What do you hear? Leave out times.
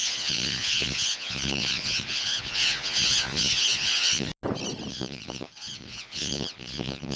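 A large feeding flock of seabirds, terns and brown pelicans, with many terns calling at once in a dense, continuous chorus of high calls.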